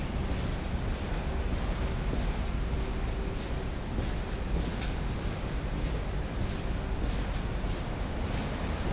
Whitby, UK - West Cliff Lift
Going down in the lift ... lavaliers clipped to baseball cap ...
3 September